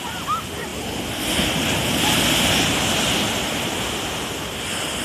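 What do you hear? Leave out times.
Rough sea surf breaking and washing up the beach.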